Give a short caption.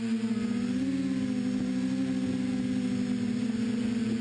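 Multirotor drone's electric motors and propellers humming steadily, heard from on board.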